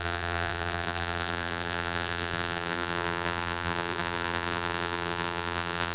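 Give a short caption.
A few knocks and clicks.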